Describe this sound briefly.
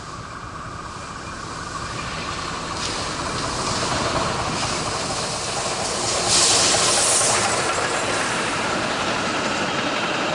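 Narrow-gauge steam locomotive No. 1067 approaching with its train, growing steadily louder as it draws near.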